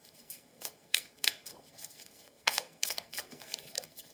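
A deck of tarot cards being shuffled by hand: the cards slide and slap against each other in irregular snaps, with a few sharper ones after about one second and again near two and a half seconds in.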